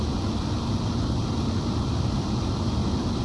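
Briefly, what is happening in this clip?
Steady rushing hum of a transmitter's air-cooling blowers running, heaviest in the low end, with no change in speed.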